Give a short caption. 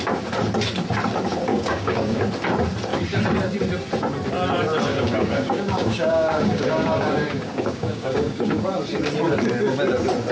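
Footsteps of several people walking down wooden stairs, many uneven knocks, with indistinct chatter from the group.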